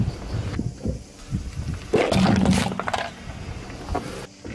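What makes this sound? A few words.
crushing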